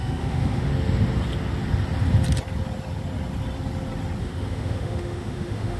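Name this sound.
vehicle engine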